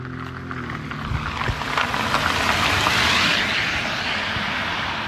Soundscapes > Urban
Car passing Recording 29
Road, Cars